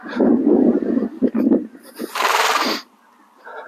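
Young Connemara horse neighing in a broken series of calls over the first two seconds. A loud, rushing, hiss-like noise follows for just under a second.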